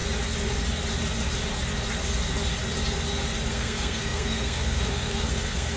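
Water running steadily from a bathroom sink tap into the basin.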